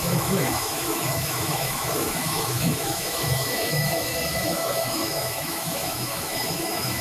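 Focus Alpha Max 6250 UV flatbed printer running: a steady machine noise with a thin high whine as its flatbed table drives out after printing a nozzle check.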